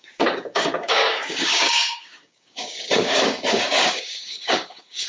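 Painted wooden drawers of an IKEA MOPPE mini chest sliding into their slots, wood scraping on wood in two long strokes, the second ending in a light knock.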